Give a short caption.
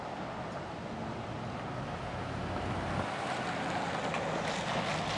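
Road noise inside a moving car: a steady engine hum under tyre and wind noise.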